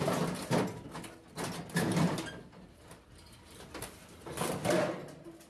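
Sheet-metal casing of an air-conditioner condenser unit scraping and knocking on concrete as it is tipped up and turned over, in several separate bursts.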